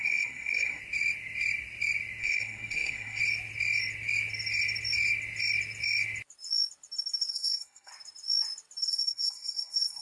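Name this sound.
cricket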